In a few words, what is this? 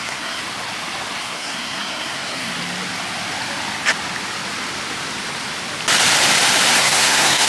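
waterfall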